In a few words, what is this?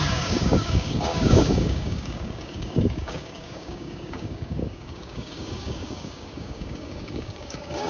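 chainsaw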